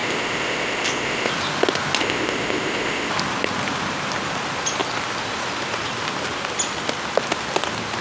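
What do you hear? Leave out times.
Light rain: individual raindrops ticking sharply at irregular intervals over a faint steady hiss.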